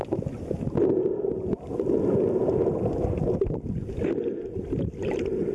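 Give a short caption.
Muffled underwater water noise picked up by a camera held by a swimmer: low churning and sloshing that surges unevenly.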